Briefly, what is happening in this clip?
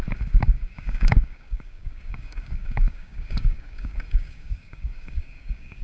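Mountain bike descending a rocky trail: wind rumbling on the microphone, with the bike rattling and knocking over rocks and roots.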